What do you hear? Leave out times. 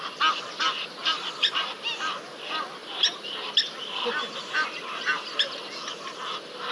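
Egyptian geese honking.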